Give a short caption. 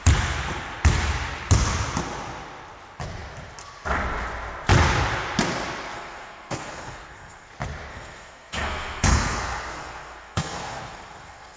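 Basketballs thudding and bouncing on a wooden gym floor.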